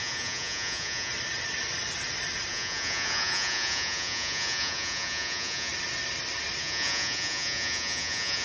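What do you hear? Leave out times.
Vertical band saw running and cutting through a wooden block for a cricket bat.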